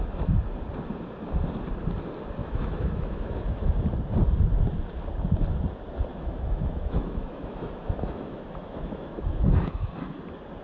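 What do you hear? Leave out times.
Wind buffeting the microphone in uneven gusts, with a few short knocks along the way.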